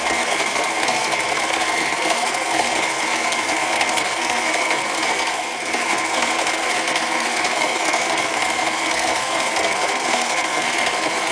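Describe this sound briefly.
A Frister + Rossmann 1080 electric sewing machine running steadily at speed, sewing decorative stitches.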